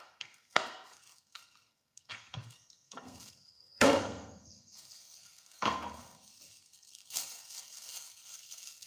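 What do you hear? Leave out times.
Crinkling and rustling of thin plastic wrap being pressed and smoothed over a mound of amala on a ceramic plate, mixed with scattered knocks and clatters of the plate and spoon against an aluminium pot.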